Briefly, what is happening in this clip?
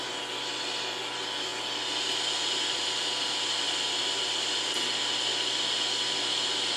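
DC TIG welding arc from a Forney Easy Weld 180 ST running a fillet weld on steel plate with hand-fed filler rod, at about 90 amps.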